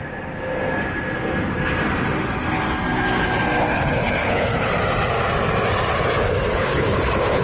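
Jet airliner passing low near the runway end, getting steadily louder. Its engine whine tones give way to a building rush of jet noise.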